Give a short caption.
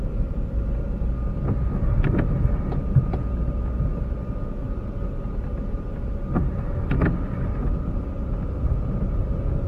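A four-wheel-drive vehicle in low range creeping down a snow-covered dirt road, heard from inside the cab. Engine and tyre rumble with a steady whine, broken by scattered knocks and clicks.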